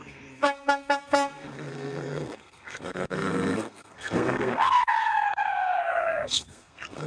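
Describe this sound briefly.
A man's voice imitating a Mercedes 1313 truck engine.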